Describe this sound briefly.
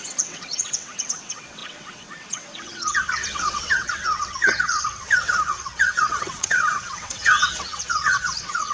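Wild African birds singing in turn. A loud, high, rapid trill comes first.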